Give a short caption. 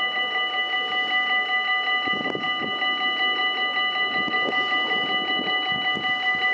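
Dutch AHOB level-crossing warning bells ringing in a fast, continuous peal, the signal that a train is approaching and the half barriers are coming down.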